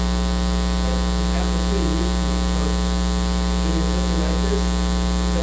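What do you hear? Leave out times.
Steady electrical mains hum with a long stack of overtones, with faint voices underneath.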